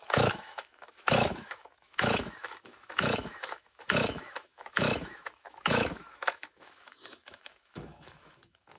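Holzfforma G255 chainsaw's 45.4cc two-stroke engine being pull-started: about nine hard pulls on the recoil starter rope, roughly one a second, each a short rasping whir that falls in pitch. The engine turns over without catching, with no fuel yet drawn through.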